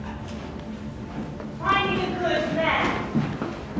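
A person's voice making a wordless pitched vocal sound about two seconds in, lasting about a second and a half.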